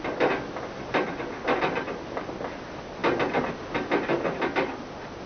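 A rag rubbing along a dock power cord in several short bouts of strokes, scrubbing black grime off the cord's jacket with gritty pumice hand cleaner.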